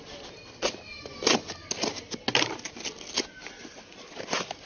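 Cardboard parcel being cut and torn open with a knife: a series of short, sharp rips and scrapes, the loudest about a second in.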